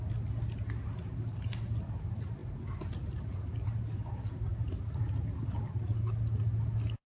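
A Chow Chow sucking and licking at a small feeding bottle: soft, irregular wet clicks and smacks over a low steady hum.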